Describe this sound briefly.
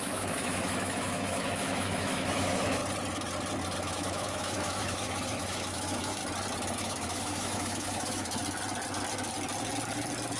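Drag-race car engines idling, loud and steady with a low rumble; the engine note changes abruptly several times as a different car is heard.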